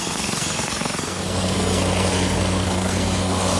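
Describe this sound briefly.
Konner K3 amphibious helicopter running on the water, its TK-250 turbine and rotor blades spinning.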